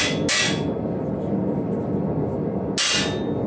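Three short metal-on-metal tool strokes on a steel breastplate rib as its roping is worked in: two close together about half a second and half a second in, and one about two and a half seconds in, with a faint ring after the last. A steady low rumble runs underneath.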